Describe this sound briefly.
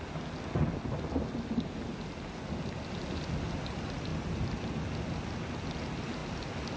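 Muddy flash-flood water rushing past in a torrent, with heavy rain falling.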